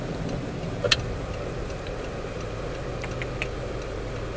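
Low steady hum of a 2002 Honda CR-V heard from inside the cabin while driving. A few scattered clicks, the sharpest about a second in and a small cluster near the end.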